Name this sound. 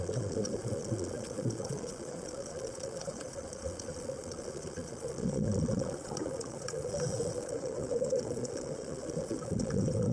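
diver bubbles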